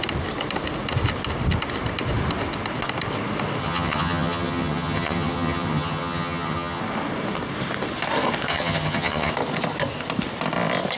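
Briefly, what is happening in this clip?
Motorcycle instrument cluster being handled and fitted onto its bracket.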